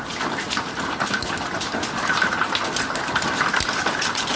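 Heavy rain mixed with hail pelting down: a dense, steady patter thick with sharp little ticks of ice striking surfaces.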